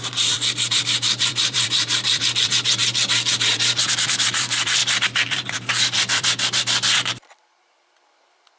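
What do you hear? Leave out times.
Blue sandpaper rubbed back and forth by hand in quick strokes over a varnished, cosmoline-soaked catalpa wood SKS rifle stock.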